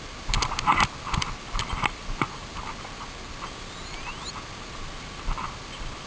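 Footsteps over loose stones on a rocky slope: a few light knocks about half a second in, then one sharp click of stone on stone about two seconds in.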